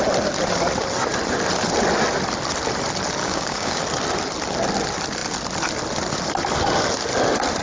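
Steady hiss of wet snow falling on an umbrella held over the camera, with a single sharp tap about five and a half seconds in.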